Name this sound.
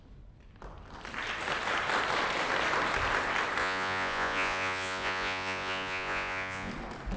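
audience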